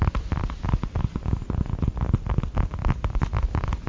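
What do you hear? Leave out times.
Long acrylic nails rapidly tapping and scratching on a round ball held against the microphone, dense and with a deep rumble.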